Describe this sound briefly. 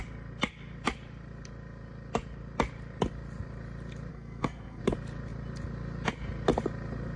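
Hatchet chopping into a timber block on a wooden stump: sharp, irregular strikes, some in quick runs of two or three with pauses between, over a steady low hum.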